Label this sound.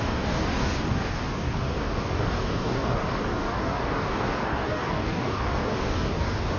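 ocean waves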